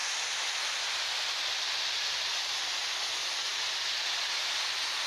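Muddy floodwater pouring over the edge of a mining pit and falling into it as a waterfall: a loud, steady rush of water as the pit floods.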